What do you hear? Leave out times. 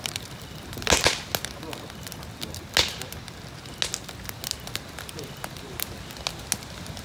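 Wood fire crackling in a fire pit: irregular sharp pops and snaps, some much louder than the rest, over a faint hiss.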